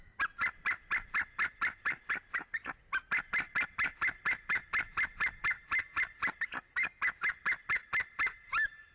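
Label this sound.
eagle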